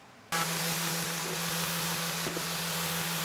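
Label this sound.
orbital sander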